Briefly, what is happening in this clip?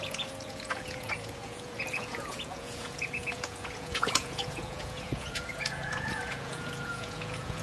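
A flock of ducklings peeping in short, scattered calls over a steady low hum.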